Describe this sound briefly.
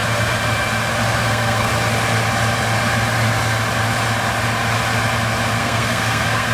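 John Deere combine harvester and John Deere tractor running together at work: a steady low engine drone with a steady higher machinery whine over it, as the combine harvests barley and unloads grain into the tractor's trailer on the move.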